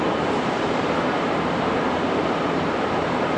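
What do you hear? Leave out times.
Car paint-shop machinery noise: a steady hissing roar.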